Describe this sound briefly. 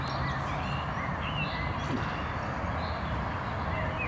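Small birds chirping with short repeated calls over a steady outdoor background rumble.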